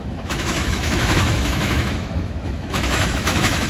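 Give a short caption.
Freight train cars rolling past at close range: steel wheels clattering over the rails with a steady rumble.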